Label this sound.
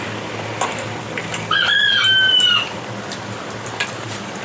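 rooster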